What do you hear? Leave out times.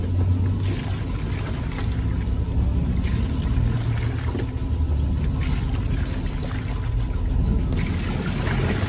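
Panasonic NA-FD10X1HRM top-load pulsator washing machine in its rinse cycle: water and clothes sloshing and swishing in the tub as the pulsator churns.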